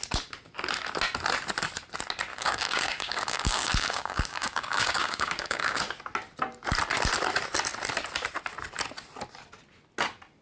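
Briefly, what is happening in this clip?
Clear plastic packaging crinkling and crackling in irregular handfuls as an action figure is worked out of its plastic tray and wrapping.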